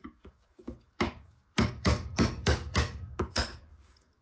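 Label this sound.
handsaw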